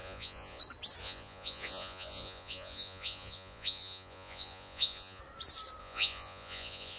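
A run of about a dozen short, high-pitched chirping calls, roughly two a second, each sweeping down in pitch, that stop a little before the end.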